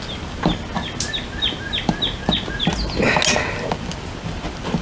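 A knife being worked into the side of a plastic snowblower gas tank to slice a crack. It makes faint scraping and clicking, with a quick run of about ten high, falling squeaks in the first half and a sharp snap about three seconds in.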